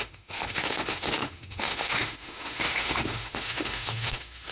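Plastic packaging crinkling and rustling in short, irregular crackles as it is cut open.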